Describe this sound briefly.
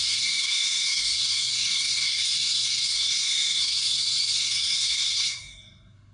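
A clipper blade being ground on the spinning horizontal abrasive disc of a blade sharpener.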